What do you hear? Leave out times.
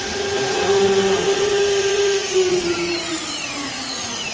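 CNC router spindle with an automatic tool changer.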